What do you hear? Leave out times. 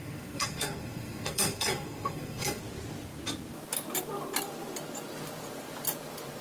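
Scattered light metallic clicks and ticks as nuts are twisted down by hand on the metal threaded rods of a column still, snugging up the top nuts.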